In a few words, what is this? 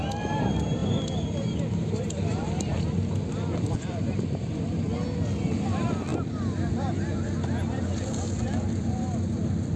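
car engine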